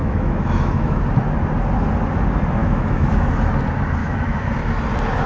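Car's engine and road noise heard from inside the cabin: a steady low rumble as the car drives.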